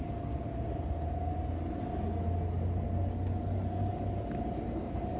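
City bus idling at the stop with its door open: a steady low engine rumble with a constant hum above it, the rumble swelling for a couple of seconds midway.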